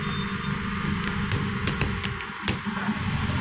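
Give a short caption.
A steady low mechanical hum.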